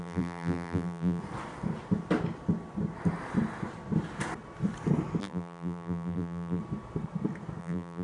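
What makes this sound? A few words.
pulsing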